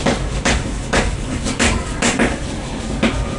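Chalk writing on a chalkboard: about a dozen short, sharp taps and clicks at an irregular pace as each stroke meets the board.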